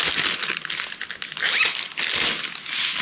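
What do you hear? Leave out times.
Clear plastic parts bag crinkling as gloved hands handle it, in irregular crackles with a couple of soft knocks.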